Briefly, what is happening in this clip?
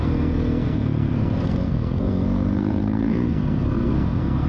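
Dirt bike engines revving, their pitch rising and falling.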